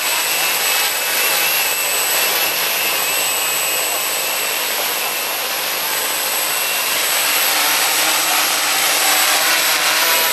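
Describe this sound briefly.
Quadcopter's four brushless motors and propellers whining steadily as it hovers low, the pitch wavering slightly as the motors adjust speed.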